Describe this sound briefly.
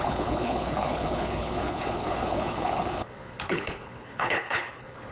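Coffee being made with a Breville capsule espresso machine and a milk frother. There are sharp clicks and knocks of the machine and a glass.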